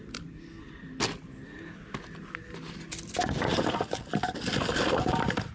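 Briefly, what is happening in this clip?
Campfire being lit in a steel fire ring: a few faint clicks.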